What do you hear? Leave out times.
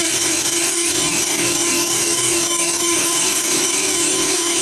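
Cordless drill drilling into the sheet-metal trunk lid of a Honda Accord.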